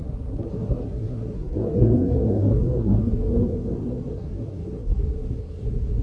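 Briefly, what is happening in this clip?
Thunder from a lightning strike about 2 km away.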